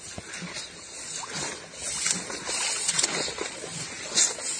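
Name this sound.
cast net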